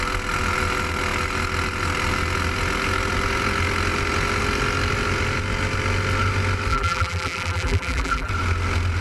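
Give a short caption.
A racing kart's single-cylinder four-stroke clone engine running hard at speed, heard from on board the kart. The engine note is steady and wavers only slightly in pitch through the corners, over a constant low rumble.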